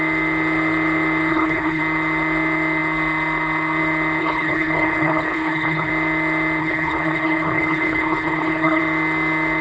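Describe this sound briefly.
The FPV flying wing's motor and propeller droning steadily, heard from the onboard camera.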